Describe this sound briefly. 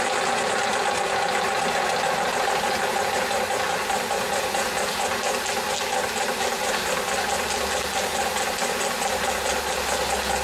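Wilesco D22 model steam engine running steadily, its flywheel, belts and belt-driven line shafts and models going with a rapid, even mechanical beat.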